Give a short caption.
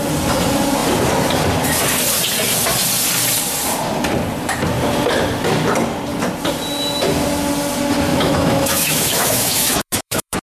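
A die-casting machine cycling.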